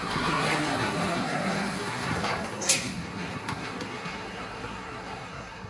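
A heavy Hino cargo truck passing close by and rolling away, its engine and tyres loud at first and fading steadily as it pulls off. A brief hiss comes about two and a half seconds in.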